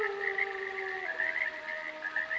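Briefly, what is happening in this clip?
A chorus of frogs calling, a dense, unbroken run of rapid croaks.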